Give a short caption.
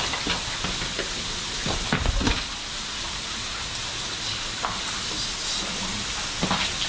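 Meltwater falling and spattering behind a frozen waterfall.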